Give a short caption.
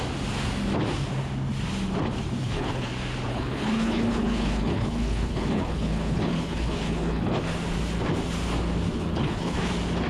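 Outboard engine of a Highfield Sport 390 RIB running under throttle.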